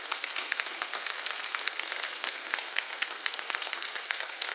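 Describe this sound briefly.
A large audience applauding.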